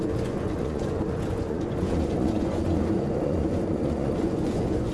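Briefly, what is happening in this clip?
Nanbu Jukan Railway railbus heard from inside its cab while running along the line: a steady diesel engine drone with a constant low hum, over the rumble of the wheels on the track.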